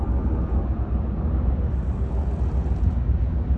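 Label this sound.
ship engine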